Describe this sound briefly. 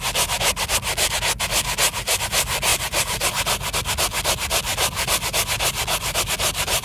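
Stiff bristles of the brush cap on a Turtle Wax OXY Interior 1 foam-cleaner can scrubbing cloth car-seat upholstery, working the foam into a stain.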